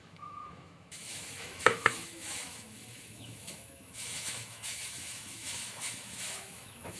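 Hot cooking oil in a frying pan hissing and crackling as it heats, starting suddenly about a second in, with scattered sharp pops over a steady hiss.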